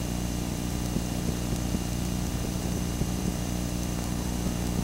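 Steady low electrical hum with a faint hiss underneath, from a blank stretch of an old videotape recording's audio track.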